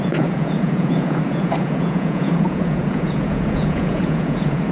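Steady low outdoor rumble with a constant hum, broken by one sharp click about a third of a second in and a fainter tick a little later.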